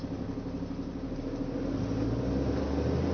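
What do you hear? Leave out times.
A vehicle engine runs steadily in slow stop-and-go motorway traffic.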